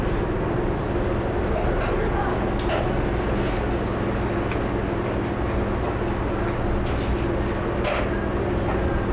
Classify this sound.
Soundscapes > Indoors